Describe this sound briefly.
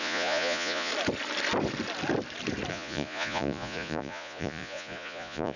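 A man talking.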